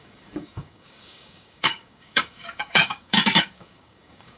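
Glass and china pieces being handled and set down on a table: a couple of soft knocks, then a run of sharp clinks and clatters about two to three and a half seconds in.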